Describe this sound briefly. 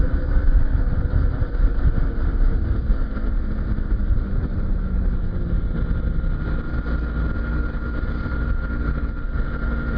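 Engine running with its pitch gliding up and down, over a loud low rumble.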